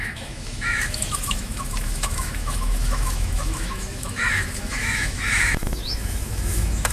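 Hens clucking in short calls while a wire whisk stirs thick batter in a ceramic bowl, with faint ticks of the whisk. About five and a half seconds in, a loud low rumble swells suddenly and then fades.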